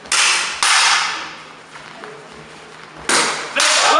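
HEMA sabres striking in a fencing exchange: four sharp cracks in two quick pairs, one pair shortly after the start and one near the end, each ringing on in the hall's echo.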